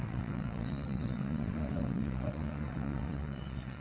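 Outdoor street ambience from amateur night footage: a steady low rumble with faint voices in it.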